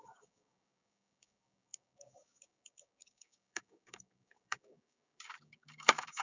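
Light scattered clicks and taps of a plastic action figure and its staff being handled and posed, then a louder rustle lasting about a second and a half near the end as the figure's box is moved.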